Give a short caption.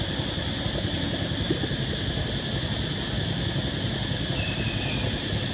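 A steady, even droning noise that does not change.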